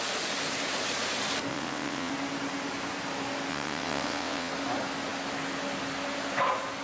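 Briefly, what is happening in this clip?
Steady rushing noise of water running through a muddy excavation, under the low, steady hum of a Menzi Muck walking excavator's diesel engine.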